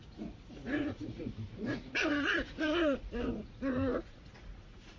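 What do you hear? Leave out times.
Dogs playing, a puppy with its mother.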